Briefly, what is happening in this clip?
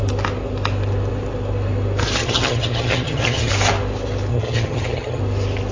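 Pastry piping bag crinkling and rustling in the hands as cream is squeezed out of it.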